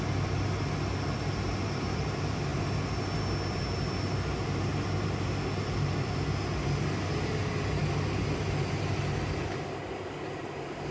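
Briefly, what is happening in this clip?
ATR 72-600 cockpit on descent for landing.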